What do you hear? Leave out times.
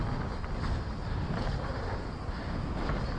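Mountain bike rolling fast down a rough trail.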